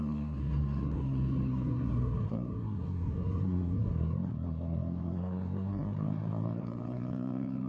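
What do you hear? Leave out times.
Junak M11 Cafe motorcycle engine, heard close up from the bike, under way in city traffic. The revs climb and drop sharply at each gear change, several times over, and between shifts they build slowly and ease off again as the bike speeds up and slows.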